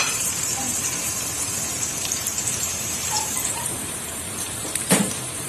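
Sliced onions sizzling and crackling in hot ghee in an aluminium pot, just after being added, with a single knock about five seconds in.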